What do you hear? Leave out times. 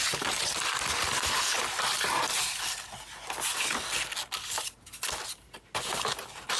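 Paper scraps handled: sheets rustling and crinkling.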